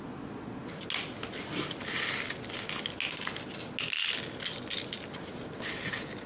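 Small metal-rimmed nail art parts clicking and clinking as they are handled and dropped into a clear plastic compartment box, mixed with rustling; it starts about a second in and stops shortly before the end.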